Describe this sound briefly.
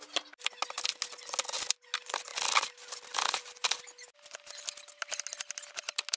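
Folding knife's blade (Spyderco Native Chief) cutting vegetables on a cutting board: a run of crisp slicing strokes and light taps of the edge on the board. Under the cuts runs a steady thin whine that jumps to a new pitch a few times.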